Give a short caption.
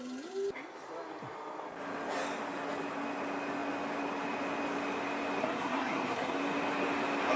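Metro train running, heard from inside the carriage.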